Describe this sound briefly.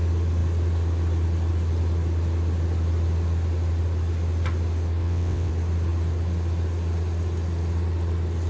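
Chicken cooking in masala gravy in a pan, faint sizzling under a steady low hum, with a few short knocks.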